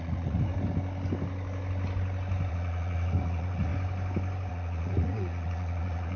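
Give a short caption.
A skid steer loader's engine idling steadily, a constant low hum.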